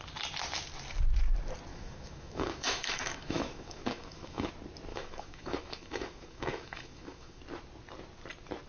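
A bite into a crisp cracker topped with liver sausage spread, with a few loud crunches and a dull low thump in the first seconds. Then steady crunchy chewing that grows fainter.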